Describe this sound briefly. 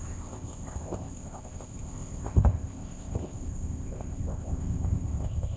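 Steady high chirring of insects, like crickets, over a low background rumble, with a few sharp knocks.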